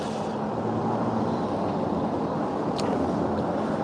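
Steady background room noise, an even hum and hiss, with a faint click about three seconds in.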